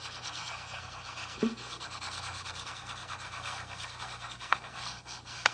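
Felt-tip marker scribbling on a paper worksheet in rapid back-and-forth strokes, colouring in a drawing; faint and scratchy.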